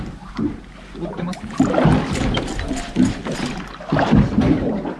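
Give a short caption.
Water lapping and slapping against a small fishing boat's hull, with scattered irregular knocks from the boat.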